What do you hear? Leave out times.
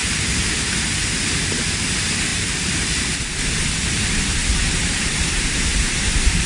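Steady rushing hiss of stream water flowing.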